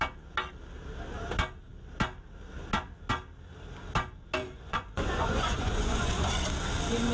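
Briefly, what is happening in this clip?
Cleaver chopping fried chicken on a flat steel griddle.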